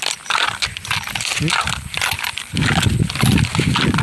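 Footsteps through grass: a few irregular soft knocks with rustling, and a low rumble joining in from near three seconds in.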